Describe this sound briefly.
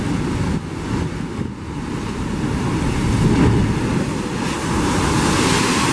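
Sea surging into a coastal blowhole chasm.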